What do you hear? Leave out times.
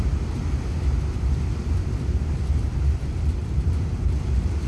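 Steady low rumble of the Jumbo Mark II-class ferry M/V Puyallup under way, its diesel-electric propulsion driving the propellers as the vessel leaves the dock, heard from the open stern deck above the churning wake.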